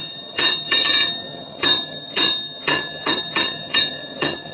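Hammer blows on red-hot 3/8-inch square steel bar on an anvil, about ten strikes at roughly two a second, each leaving a ringing tone from the anvil. The smith is striking the bar's diagonals to knock the corners down into an octagonal taper before rounding it.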